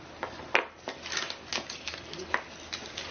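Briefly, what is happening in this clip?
Paper wrapping crinkling and crackling as hands pull a coiled braided charging cable free of it, with scattered sharp clicks.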